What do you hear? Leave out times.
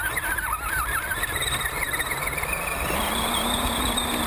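Radio-controlled truck's motor and drivetrain whining, the pitch gliding up and down with the throttle as it drives through shallow water and over sand, over a steady rumble of tyres and water.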